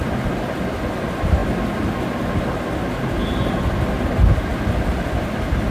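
Steady low background rumble, with two soft low thumps, about a second in and about four seconds in.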